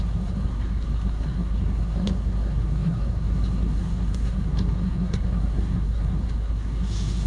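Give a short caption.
Truck engine idling steadily, heard from inside the cab as a constant low hum, with a few faint clicks and brief hisses over it.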